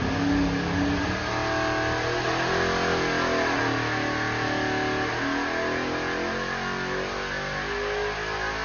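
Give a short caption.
427 cubic-inch small block Ford V8, carbureted with open headers, making a wide-open-throttle dyno pull. Its pitch climbs steadily as the revs rise to about 7300 rpm.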